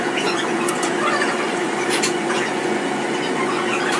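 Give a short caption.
Soft rustling of sliced onions and a few light clicks and taps as gloved hands scatter lemon slices over raw beef in a stainless steel tray.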